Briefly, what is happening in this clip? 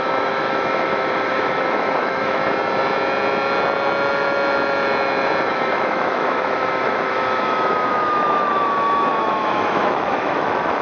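Brushless electric motor and propeller of a Skywalker FPV plane, heard from its onboard camera: a steady whine over rushing air.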